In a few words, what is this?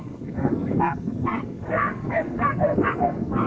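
dog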